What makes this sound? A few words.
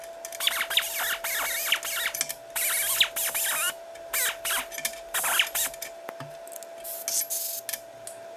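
TIG welder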